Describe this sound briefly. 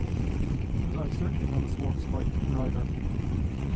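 BMW F800GS parallel-twin engine running at steady cruising speed on the road, under heavy wind rush on the microphone.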